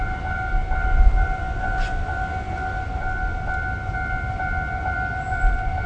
Fongshan, Kaohsiung - Side of the tracks
高雄市 (Kaohsiung City), 中華民國, 17 March 2012, 13:31